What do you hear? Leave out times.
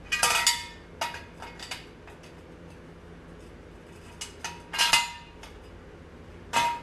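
Several separate metal clanks and clinks, each ringing briefly: steel tools or parts being handled and set down.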